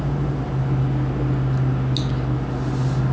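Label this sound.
appliance hum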